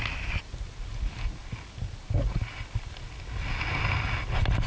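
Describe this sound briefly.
Wind rumbling on the microphone, with bouts of hiss and a few sharp knocks as a spinning rod and reel are handled.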